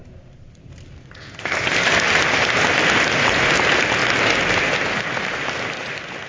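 The orchestra's last chord dies away, a brief hush follows, and then the audience breaks into applause about one and a half seconds in. The clapping is dense and steady, fading out near the end.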